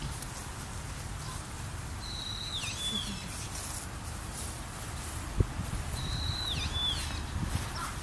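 Long-eared owl young giving its high, squeaky begging call, a held whistle that then dips and rises again, twice about four seconds apart. A single sharp low thump comes about three quarters of the way through, over a steady low rumble.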